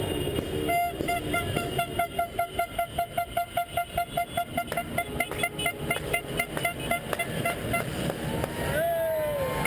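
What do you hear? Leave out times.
Several vehicle horns honking over traffic noise.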